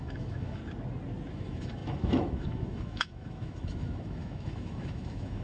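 Handling noise as a phone is fitted into the spring-loaded clamp of a chest-strap phone mount: a brief rustle a little after one and a half seconds in, then a single sharp click about a second later as the clamp closes on the phone, over a steady low background rumble.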